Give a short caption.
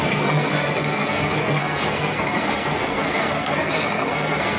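A single knock.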